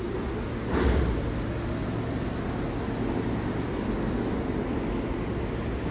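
New York City subway train running through an underground station: a steady rumble of wheels on rail under a low hum, with a brief louder surge about a second in.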